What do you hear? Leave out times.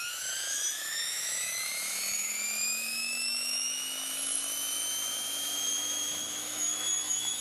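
Align T-REX 700E electric RC helicopter spooling up.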